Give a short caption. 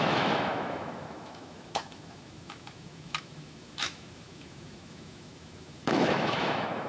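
AR-15 rifle shots on an open range.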